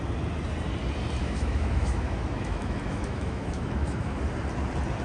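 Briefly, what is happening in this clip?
City street traffic: a steady low rumble of passing vehicles, with a few faint clicks.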